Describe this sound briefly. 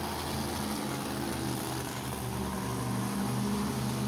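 Monster truck supercharged V8 engines running and revving.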